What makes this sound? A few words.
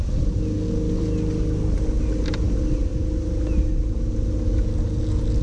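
trolling motor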